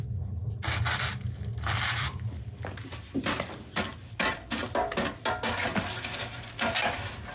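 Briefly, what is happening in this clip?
Birds chirping faintly, a short falling call repeated over and over.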